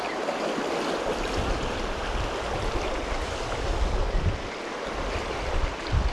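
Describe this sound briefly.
Rushing water of a river rapid, a steady hiss, with wind buffeting the microphone in gusts that come and go.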